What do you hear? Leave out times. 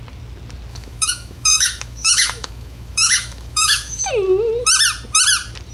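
Squeaker inside a plush dog toy squeaking as a Vizsla puppy chews it.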